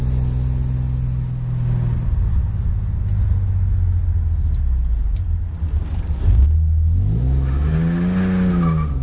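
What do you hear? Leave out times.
1973 Chevrolet Opala's 250 cu in (4.1 L) straight-six engine pulling the car along, heard from inside the cabin.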